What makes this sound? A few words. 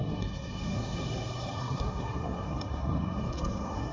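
cat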